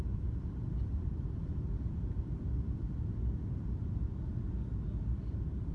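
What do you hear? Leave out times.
Steady low rumble of a jet airliner's cabin noise, engine and airflow heard from inside the cabin during the descent to land.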